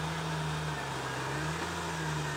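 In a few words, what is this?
jeep engine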